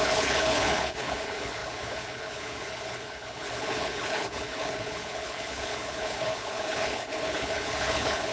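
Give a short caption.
Ashford drum carder being cranked, its wire-toothed drums spinning and brushing fibre in a steady whirring hiss with a faint steady tone.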